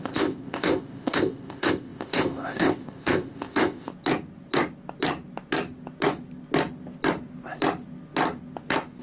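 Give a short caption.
Club hammer repeatedly striking the head of a hammer-in plug fixing, driving it through a timber batten into a drilled hole in the wall.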